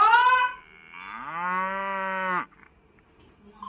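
Two loud, pitched animal-like calls: a short one that rises and falls in pitch, then a longer one that climbs and holds steady before cutting off suddenly.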